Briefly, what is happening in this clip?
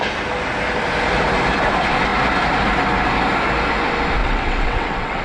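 A train passing at speed on the main line.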